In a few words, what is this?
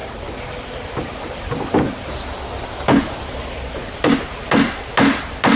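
hammer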